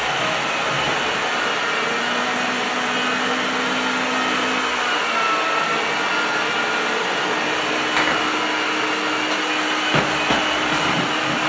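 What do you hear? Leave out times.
A vintage Electrolux Ultralux canister vacuum cleaner running steadily, its motorised power head being pushed back and forth over a hardwood floor, with a few faint clicks along the way.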